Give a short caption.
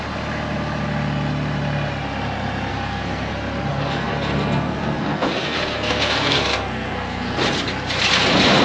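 Kubota compact tractor's diesel engine running and changing speed as it is driven up onto a flatbed trailer.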